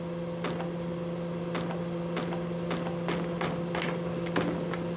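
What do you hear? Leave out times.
A steady electric hum.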